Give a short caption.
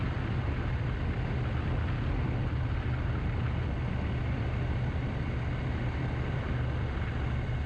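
BMW R1200GS Adventure's boxer-twin engine running steadily at a constant cruise, picked up by a bike-mounted camera, with an even rush of wind and road noise over it.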